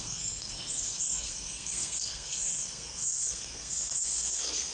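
Small songbirds chirping and calling faintly in the treetops: many short, high chirps scattered throughout, over a low background hush.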